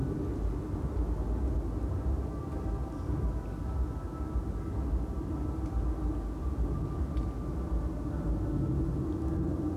forest near village Niedertiefenbach, midnight ambience with sounds of an Oktoberfest party, the unavoidable aircraft crossing and one ore more Tawny owls calling, Strix aluco. But not completely sure here...
(Sony PCM D50, Primo EM172)
3 November 2019, ~00:00